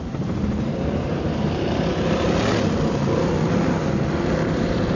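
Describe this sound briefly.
Mercury Racing 1100 twin-turbo V8 engines of a 40-foot Skater catamaran running hard at speed, a loud, steady engine note.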